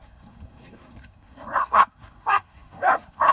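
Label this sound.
dog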